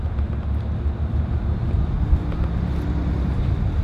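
Wind buffeting a handheld camera's microphone: a steady low rumble, with a faint steady hum joining for about a second past the middle.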